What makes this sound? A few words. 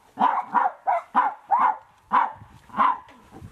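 dog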